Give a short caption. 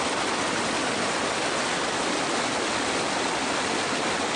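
Mountain creek cascading over granite boulders at the top of a waterfall: a steady rush of white water.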